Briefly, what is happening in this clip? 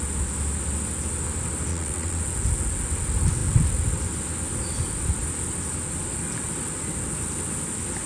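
Steady, high-pitched chorus of insects, over a low rumble.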